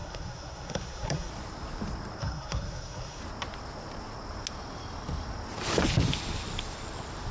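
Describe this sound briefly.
Kayak paddling: double-bladed paddle strokes in the water with splashing and dripping, and scattered knocks of the paddle and gear against the plastic hull.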